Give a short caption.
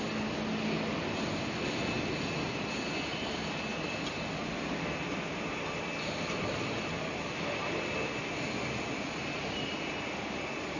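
SJ110 single-stage plastic pelletizing extruder line running, with PE/PP scrap being fed: a loud, steady machine noise.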